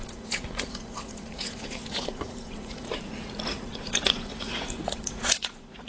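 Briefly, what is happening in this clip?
Close-miked chewing and biting as a person eats a slice of cauliflower-crust pizza: irregular soft crunches and wet mouth clicks.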